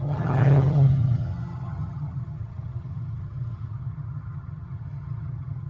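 2024 BMW X1 M35i's turbocharged 2.0-litre four-cylinder, its exhaust resonator cut out, revved once: the pitch climbs for about a second and a half, falls back, and the engine settles to a steady idle for the last few seconds.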